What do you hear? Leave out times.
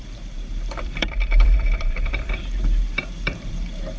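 Water rushing and splashing along a sailboat's hull under sail, with wind buffeting the camera microphone as a constant low rumble.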